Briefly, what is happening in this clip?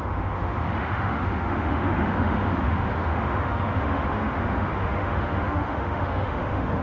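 Boeing 737 MAX 9 airliner with CFM LEAP-1B turbofan engines on final approach, gear down.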